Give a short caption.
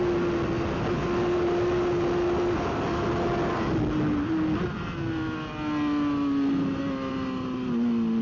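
Inline-four superbike engine running hard at high revs, heard onboard.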